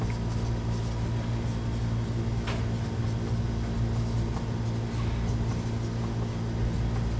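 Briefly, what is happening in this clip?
Dry-erase marker writing on a whiteboard: faint scratching and squeaking strokes as words are written, over a steady low hum.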